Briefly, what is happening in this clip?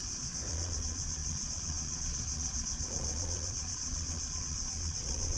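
Steady, high-pitched insect chorus, one unbroken shrill buzz, over a faint low rumble.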